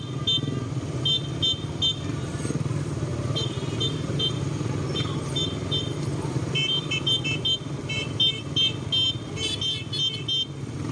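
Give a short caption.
Several small motorcycles running together at low speed in a group ride, a steady engine and road drone.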